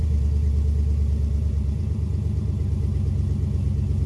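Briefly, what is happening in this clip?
The engine of a 2019-or-later Ram 1500 pickup idling steadily, with a low rumble.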